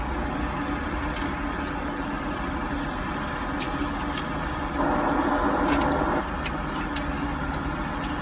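Steady low vehicle hum heard inside a car's cabin, with a louder rush lasting about a second and a half near the middle, and scattered light clicks of a plastic fork on a foam takeout container.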